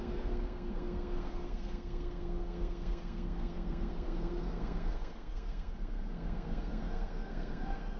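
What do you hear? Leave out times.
2015 Gillig Advantage transit bus running, heard from inside the cabin: a steady low engine and road rumble under drivetrain whines that rise, hold and fall with the bus's speed.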